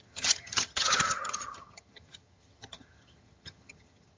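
Foil wrapper of a Pokémon card booster pack crinkling and tearing open for about the first two seconds, then faint rustles and clicks as the cards inside are handled.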